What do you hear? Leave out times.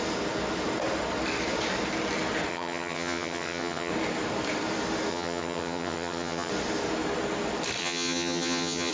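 Stick welder putting tack welds on a cracked cast iron exhaust manifold with nickel rod.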